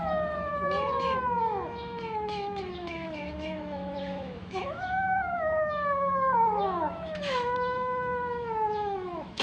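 Kittens mewing, several long drawn-out calls overlapping one another, each falling in pitch, in two long stretches with a brief gap about halfway. A sharp click comes near the end.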